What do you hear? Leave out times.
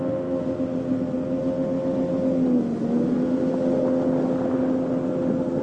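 Jet boat engine running steadily under way.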